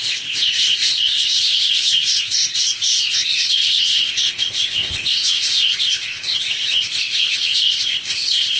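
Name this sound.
budgerigar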